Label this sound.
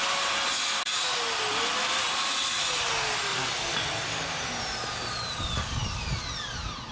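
circular saw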